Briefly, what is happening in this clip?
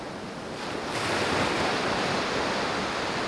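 Ocean surf.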